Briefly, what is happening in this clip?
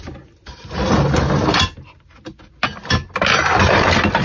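Glass cutter scoring clear sheet glass along a strip-cutting guide.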